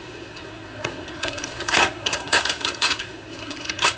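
Watercolor palette being handled and set down on the work surface: a series of light clicks and knocks, the sharpest about two seconds in.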